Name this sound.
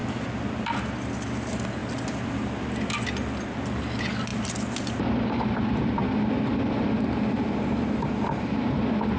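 electric ratchet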